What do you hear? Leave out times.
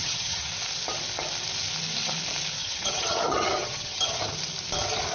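Small dried fish sizzling steadily in hot oil in a metal kadai, while a metal spatula scrapes and clinks against the pan as it stirs them.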